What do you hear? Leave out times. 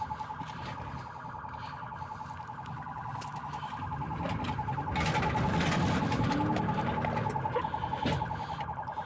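Police cruiser's siren heard from inside the cabin.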